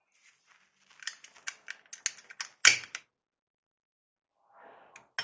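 A quick run of sharp clicks and clacks, the loudest about three seconds in, then a soft rustle and two more clicks near the end: a metal pistol being picked up and handled beside a glass beer bottle.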